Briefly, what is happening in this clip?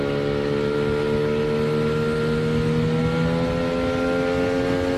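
Allfa 9.8 hp outboard motor pushing an inflatable RIB under way.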